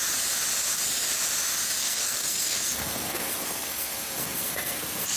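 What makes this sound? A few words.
airbrush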